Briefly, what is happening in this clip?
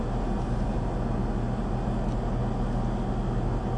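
Steady mechanical hum with a constant rushing noise over it, unchanging throughout.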